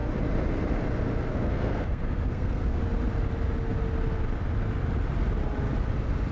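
VOGE 300 Rally motorcycle riding along at road speed: its single-cylinder engine running under a steady rumble of wind on the helmet microphone.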